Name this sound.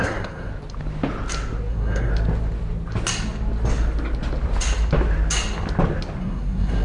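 footsteps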